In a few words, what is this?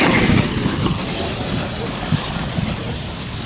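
RC truck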